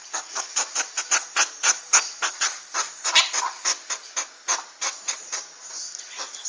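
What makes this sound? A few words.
porcupine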